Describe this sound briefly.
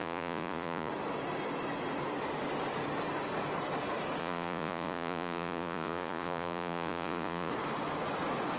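Long CSX mixed freight train rolling past: a continuous, steady clatter and rumble of railcar wheels on the rails, with a faint high ringing from the wheels.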